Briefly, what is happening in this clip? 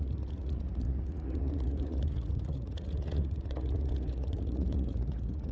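Steady low rumble of wind and boat noise on the microphone, with a few scattered clicks as a conventional fishing reel is handled and cranked.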